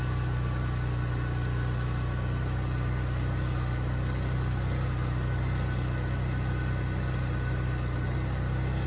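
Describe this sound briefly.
ATV engine running steadily as the quad is ridden at a slow, even pace along a dirt trail.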